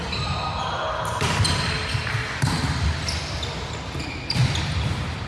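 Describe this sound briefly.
Volleyball rally in a large gym: several sharp slaps of the ball being struck.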